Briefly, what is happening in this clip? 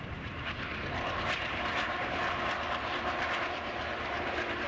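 Diesel locomotive (WDM-3A ALCo) accelerating under a heavy 21-coach Rajdhani Express.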